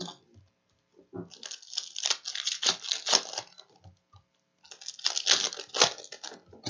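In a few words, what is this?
card pack wrapper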